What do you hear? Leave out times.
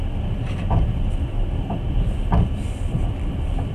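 Passenger train running along the track, heard from inside the carriage.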